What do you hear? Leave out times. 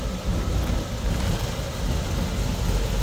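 Chevrolet Caprice engine and exhaust rumbling steadily as the car rolls slowly forward at low speed, with most of the sound a deep, low rumble.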